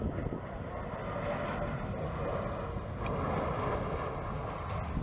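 Jet engines of a twin-engine wide-body airliner running at approach power as it flares and lands, a steady jet noise that grows louder as the aircraft comes level with the listener.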